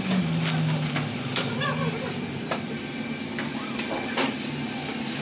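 Working bakery: a steady low hum with scattered sharp knocks and clatter of work, and faint voices in the background.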